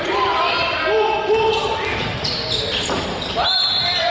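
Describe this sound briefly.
Spectators talking close by, over a basketball bouncing on a hardwood gym floor during play, all with the echo of a large gym.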